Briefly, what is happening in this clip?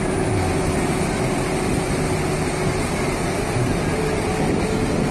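Large diesel coach engines running steadily as buses manoeuvre slowly.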